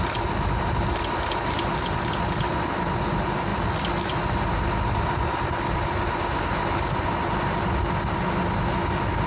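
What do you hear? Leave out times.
Steady outdoor rumble of distant engines, mixing road traffic with a Boeing 787-9 on final approach, slowly growing louder as the airliner nears. A thin steady whine sits under it, and short runs of quick high ticks come and go.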